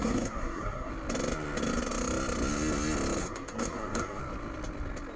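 Kawasaki KX100 two-stroke single-cylinder dirt bike engine being ridden, its note rising and falling several times as the throttle is opened and closed through the gears.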